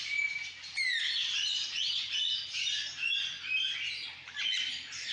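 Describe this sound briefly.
Parrots chirping and squawking, with many overlapping shrill calls and falling whistles.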